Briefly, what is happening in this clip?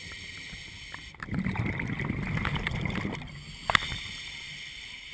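Scuba diver breathing through a regulator underwater.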